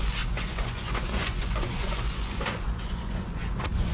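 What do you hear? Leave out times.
Handling sounds of cutting and packing rice cake: a plastic scraper cutting and lifting slices of pumpkin rice cake, styrofoam trays and plastic wrap giving scattered clicks and knocks.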